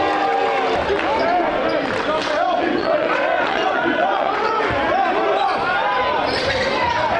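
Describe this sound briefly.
Basketball sneakers squeaking on a hardwood court, many short squeaks overlapping, with the ball bouncing and voices echoing around a large gym.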